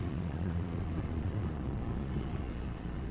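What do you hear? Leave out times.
Vehicle engine and road noise heard from inside the cab while driving slowly.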